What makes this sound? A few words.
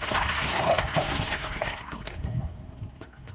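water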